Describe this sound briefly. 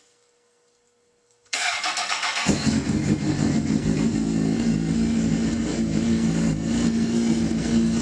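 A 2004 Honda CBR1000RR's inline-four engine through a Jardine RT-1 aftermarket exhaust.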